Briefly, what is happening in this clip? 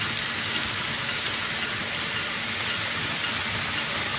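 Model trains running on a home layout: a steady rushing whir of small wheels on the rails and the motors, swelling and easing slightly as trains pass.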